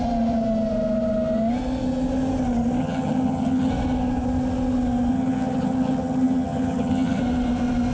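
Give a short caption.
FPV racing quadcopter's brushless motors and propellers whining steadily over a rush of air.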